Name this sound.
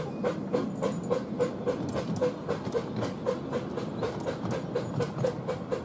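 miniature train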